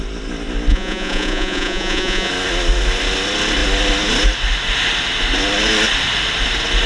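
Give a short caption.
Dirt bike engine revving up and shifting repeatedly under hard acceleration, its pitch rising again and again, with wind buffeting the microphone as a low rumble.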